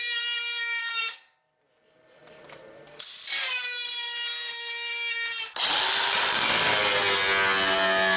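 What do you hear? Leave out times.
Angle grinder with a thin cut-off wheel slicing through a sheet-steel roof panel, a loud high whine with a gritty edge.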